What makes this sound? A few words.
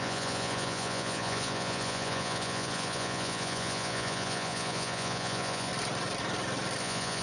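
welder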